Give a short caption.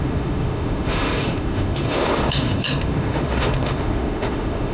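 Someone slurping instant noodles off a fork.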